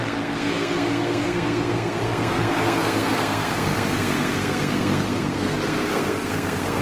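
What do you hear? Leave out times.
Several racing kart engines running hard together as a pack of karts laps the track, a buzzing engine note whose pitch rises and falls with their speed through the corners.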